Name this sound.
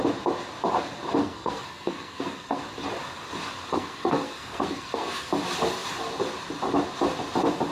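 stirring wok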